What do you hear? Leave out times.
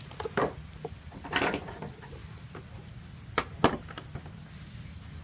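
Hand-stitching a leather baseball held in a metal ring clamp: scattered light clicks and taps.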